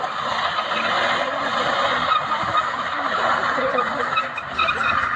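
Car doing a burnout: tyres spinning and screeching on the road surface, with the engine held at high revs.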